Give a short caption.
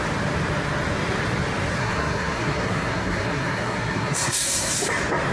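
Factory conveyor line running: a steady low mechanical rumble.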